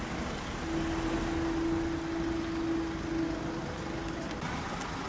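Road traffic: cars driving past on a street, a steady rumble of tyres and engines, with a steady hum held for about three seconds from about half a second in.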